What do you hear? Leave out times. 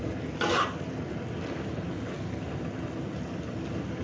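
A braise simmering in a pan over a gas burner gives a steady low hiss.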